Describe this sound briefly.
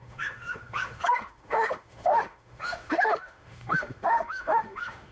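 Giant Schnauzer barking and yipping over and over as it chases a flashlight beam.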